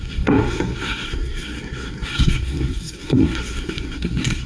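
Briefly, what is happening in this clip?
Handling noise from a small nitro engine and its clutch parts being worked by hand, with several sharp clicks and knocks as a clutch shoe and its spring are fitted onto the flywheel.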